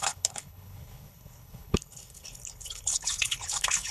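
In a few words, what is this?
pouring water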